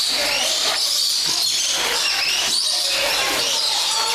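A flock of dusky lories chattering and screeching over one another in many short, shrill calls, over a steady rush of running water.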